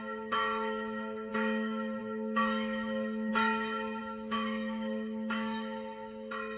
Imp. de Leglise, Chénelette, France - Chénelette - clocher
Chénelette - Rhône
clocher - 19h + Angélus
France métropolitaine, France, 26 August 2018, 19:00